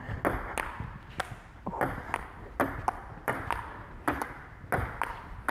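Table tennis rally: the ball clicking in turn on the table top and the rubber-covered paddles, a steady run of sharp pocks roughly every half second, each with a short echo.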